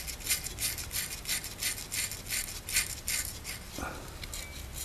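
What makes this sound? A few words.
sandpaper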